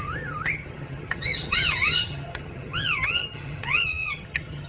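A parakeet calling: a series of about six warbling squawks that rise and fall in pitch, with a few sharp clicks between them.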